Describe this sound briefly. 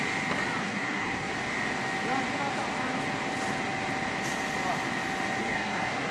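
EPE foam sheet production line machinery running steadily: a constant hiss of machine noise with two steady whining tones, one high and one lower.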